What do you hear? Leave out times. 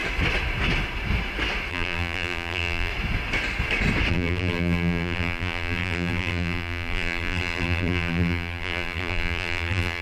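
Passenger train coaches rolling slowly through a station, the wheels clicking and knocking over the rail joints over a steady rumble.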